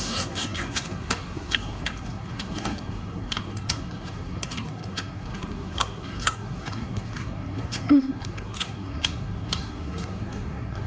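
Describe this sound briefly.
Cooked sea snails being handled and picked apart by hand: scattered sharp clicks of the shells.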